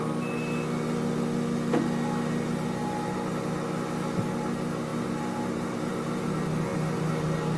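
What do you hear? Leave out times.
Skid steer loader engine running steadily as the machine works.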